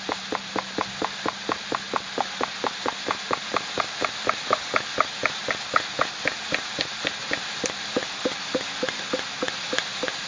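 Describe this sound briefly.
Thick SAE 90 gear oil glugging out of a plastic jug into a funnel.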